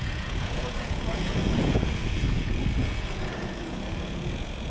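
Cyclocross bike riding over dirt: wind buffeting the camera's microphone over a steady rumble from the tyres and frame.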